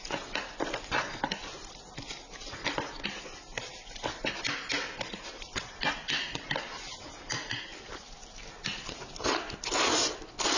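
Eating at a table: scattered small clicks of chopsticks against plates and mouth noises, then a few loud slurps of corn noodles being sucked up near the end.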